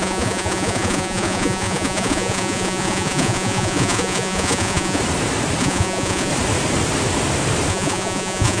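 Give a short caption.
Floodwater rushing and churning across a street in heavy rain: a steady, loud rushing noise.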